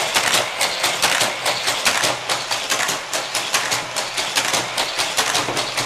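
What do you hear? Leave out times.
Motorized speed boosters of a Hot Wheels Corkscrew Crash track running: a steady, rapid clattering whir from the battery-powered booster wheels.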